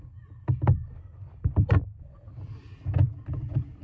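A few dull hollow knocks and scrapes of hands and a plastic waterer cup against the wall of a plastic trash can as the cup is twisted into its hole, heard from inside the can. The loudest knocks come about a second in and twice just before two seconds.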